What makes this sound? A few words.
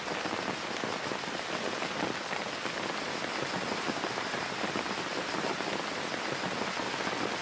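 rain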